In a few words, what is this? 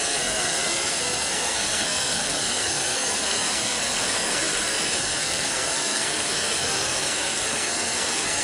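TV static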